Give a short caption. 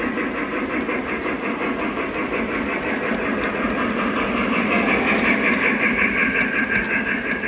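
O gauge three-rail model trains running on track, with a steady sound of rolling wheels and motors.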